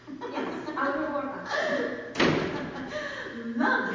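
Actors' stage dialogue, distant and indistinct, broken by one loud thud about two and a half seconds in.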